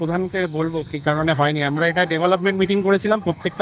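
A man talking, over a steady high-pitched chirring of crickets.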